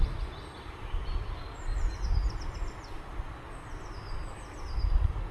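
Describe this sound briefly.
Small birds singing outdoors: a run of short, high chirps that fall in pitch.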